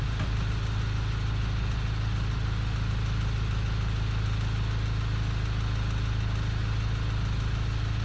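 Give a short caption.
Boat engine idling steadily at docking speed, a low even hum.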